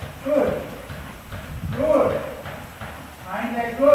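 Four short, drawn-out vocal calls about a second apart, over the muffled hoofbeats of a ridden horse on soft arena footing.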